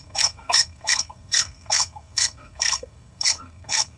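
RC steering servo driving back and forth in short strokes, about two a second, each a brief high-pitched mechanical whirr.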